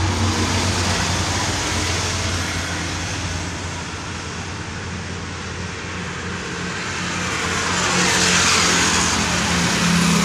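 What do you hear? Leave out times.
Outdoor road-traffic noise: a continuous rumble that swells louder a few times as vehicles pass.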